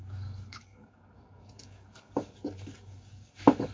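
Small carving knife making short slicing cuts into a green stick's bark and wood: about five separate brief scrapes and clicks, the loudest near the end.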